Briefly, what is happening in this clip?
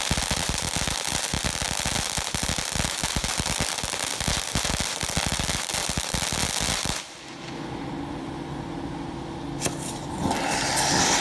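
Tree Fort fountain firework burning.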